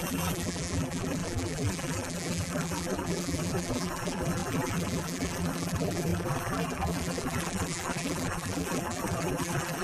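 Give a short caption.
Steady wind rushing over the microphone of a camera carried on a moving road bike, mixed with road noise.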